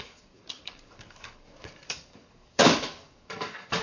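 Cardstock pieces and a paper trimmer being handled on a craft table: light clicks and paper rustles, with one louder, brief sliding rustle about three seconds in and a few more clicks near the end.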